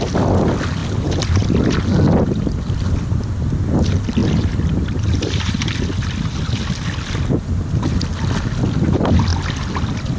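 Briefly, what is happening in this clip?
Epic paddle blades splashing in and out of the water with each stroke of a surfski being paddled, under a steady rumble of wind on the microphone.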